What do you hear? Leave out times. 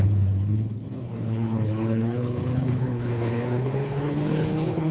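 Engines of several off-road 4x4s racing on a dirt course, overlapping engine notes revving up and down as they accelerate and ease off.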